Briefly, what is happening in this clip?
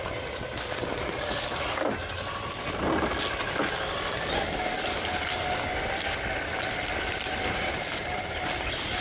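Traxxas TRX4 RC crawler's Hobbywing AXE brushless motor and drivetrain whining, the pitch drifting with the throttle as the truck crawls over rock.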